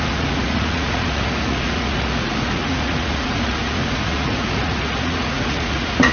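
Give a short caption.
Steady drone of kitchen ventilation with a low hum, broken by a handful of sharp clinks of ceramic bowls and utensils as broth is served from a wok into the bowls.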